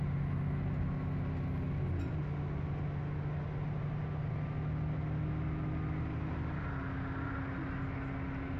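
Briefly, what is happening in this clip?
Dennis E40D double-decker bus's diesel engine heard from the upper deck, a loud steady drone under way with road noise.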